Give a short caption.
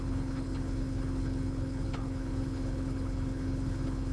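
Tow truck's engine idling steadily, a constant hum.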